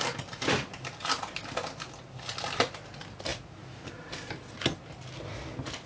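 Pokémon booster pack and cards being handled: irregular short crackles and clicks of the foil wrapper crinkling and cards knocking and sliding together.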